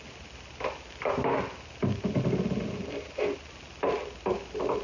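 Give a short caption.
Makeup products and small containers being handled and set down on a tabletop while someone rummages for lash glue: about a dozen short clicks and knocks.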